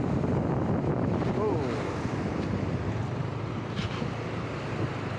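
Heavy wind buffeting the microphone of a moving motor scooter, over the steady rush of big surf breaking beside the road.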